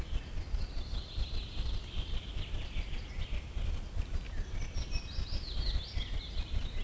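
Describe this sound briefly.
Woodland birds singing on and off, in bursts of high chirping, over a constant low crackling noise.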